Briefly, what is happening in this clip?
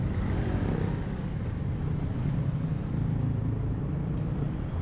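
Street traffic: motor vehicle engines running and several vehicles passing close by one after another.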